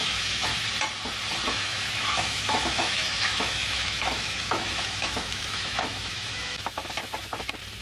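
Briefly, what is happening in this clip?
Marinated chicken pieces sizzling steadily in a hot, oil-free non-stick wok.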